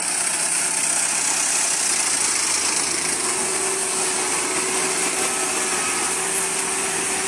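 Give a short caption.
Kubota PRO588-IG combine harvester running steadily while harvesting rice, its engine and threshing machinery making a continuous mechanical drone with a hissing high end.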